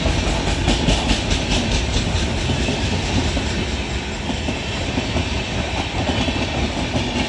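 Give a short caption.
Indian Railways passenger train of red coaches passing close by at speed: a steady rumble of wheels on rail with repeated clickety-clack over the rail joints.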